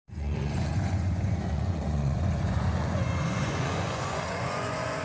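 Demolition derby cars' engines running together at a loud, steady level, with some revving. From about three seconds in, a long held high-pitched tone sounds over the engines.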